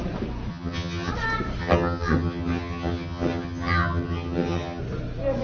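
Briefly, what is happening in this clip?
Indistinct chatter of adults and children in a busy room over a steady low hum.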